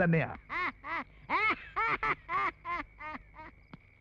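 A man laughing: a run of about a dozen short, pitched "ha" bursts in quick succession, growing fainter toward the end.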